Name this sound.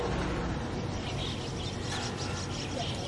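outdoor ambience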